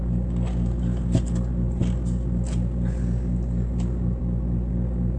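A steady low electrical hum with a few faint, light clicks and taps from plastic paint cups being handled and set down while acrylic paint is poured into a cup.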